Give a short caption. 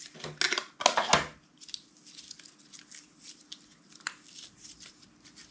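Hands squeezing, stretching and pulling apart slime.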